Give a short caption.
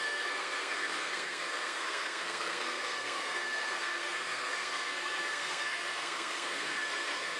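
Electric carpet-cleaning machine motor running steadily, a loud even rush of air with a constant high whine over it.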